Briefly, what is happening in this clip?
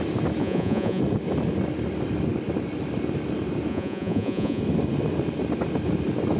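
Wind noise on the microphone over a moving vehicle's engine running steadily, with a faint steady hum.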